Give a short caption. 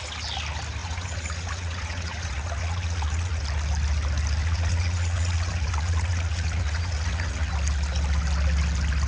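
Small forest brook trickling and babbling steadily where two streams join.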